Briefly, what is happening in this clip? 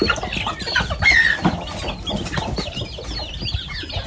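A flock of chickens clucking, with chicks peeping among them, in many short overlapping calls throughout.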